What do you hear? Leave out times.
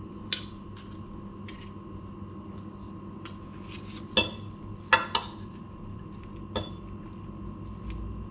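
Metal fork and spoon clinking and scraping against a ceramic plate.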